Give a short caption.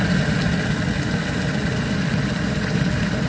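Cuisinart stainless steel electric kettle heating water, a steady low rumbling as the water comes toward the boil.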